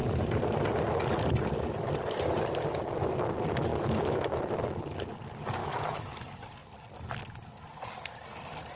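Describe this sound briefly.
Road bike being ridden on asphalt.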